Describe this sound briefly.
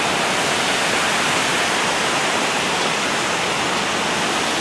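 Large man-made waterfall pouring over a tall concrete wall: a steady rush of falling water with a high drop.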